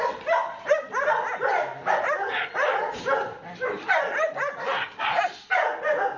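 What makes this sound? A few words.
dog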